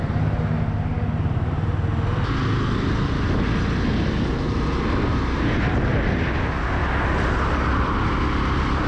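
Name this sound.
motorcycle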